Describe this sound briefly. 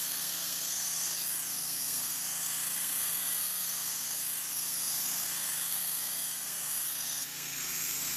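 Pressure washer wand spraying a high-pressure jet of water onto an area rug: a steady hiss of spray over the constant hum of the machine.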